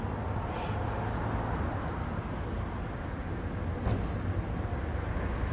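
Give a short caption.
Steady background rumble and hiss, strongest at the low end.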